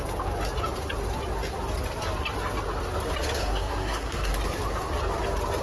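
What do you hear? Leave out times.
A large flock of caged laying hens clucking and murmuring together in a steady din, over a low steady hum, with a few short sharp clicks scattered through it.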